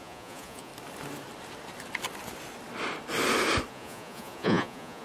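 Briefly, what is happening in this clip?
A person breathing and sniffing close to the microphone: a few noisy breaths.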